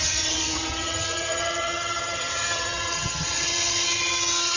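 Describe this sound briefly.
Hobbyzone Aerobird RC plane in flight, its brushed Speed 400-size ferrite motor driving a 6x3 propeller.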